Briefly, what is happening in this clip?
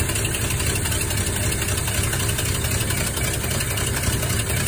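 Carbureted V8 engine of a Grumman step van idling steadily.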